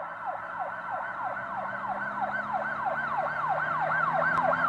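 Emergency-vehicle siren in a fast yelp, its pitch sweeping up and down about three times a second and growing steadily louder.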